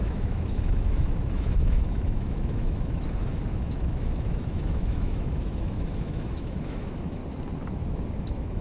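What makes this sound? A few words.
bicycle wheels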